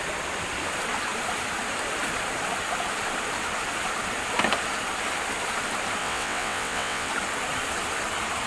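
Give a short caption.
Steady rushing of a forest stream flowing.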